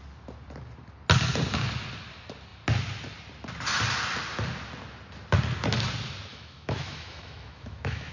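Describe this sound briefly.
Volleyball spiking practice: a hand smacking the ball and the ball slamming onto the sport-tile court.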